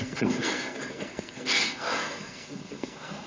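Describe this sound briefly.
A man laughing: breathy chuckles.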